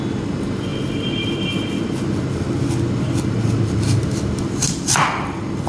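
Chef's knife slicing through a raw turnip and knocking on a wooden cutting board: a few faint cuts, then two sharp knocks of the blade on the board about five seconds in.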